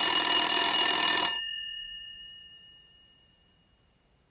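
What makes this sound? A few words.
telephone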